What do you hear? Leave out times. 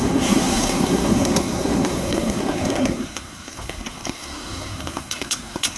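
Hot oil bubbling hard as chips and onion rings deep-fry in a steel pot.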